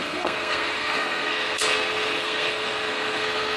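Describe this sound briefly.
Small battery-powered toy bubble-machine motor whirring steadily.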